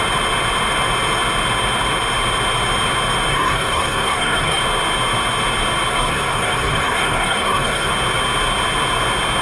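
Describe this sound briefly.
Steady flight-deck noise of a C-5 Galaxy in cruise: airflow hiss over the cockpit with the even whine of its turbofan engines, unchanging throughout.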